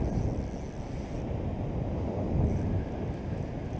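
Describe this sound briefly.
Wind buffeting the microphone in a steady low rumble, over the wash of breaking surf.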